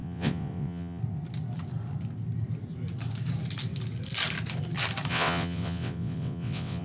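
Foil wrapper of a trading-card pack being torn open by hand, a run of crinkling rips with the two loudest tears about four and five seconds in, after a single click near the start.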